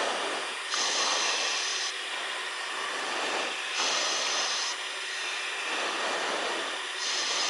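Slow breathing on an open aircraft intercom microphone over a steady cockpit noise bed: about three breaths, each a hissy intake alternating with a softer exhale, roughly one every three seconds.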